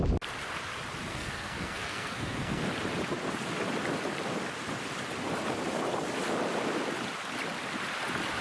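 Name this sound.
river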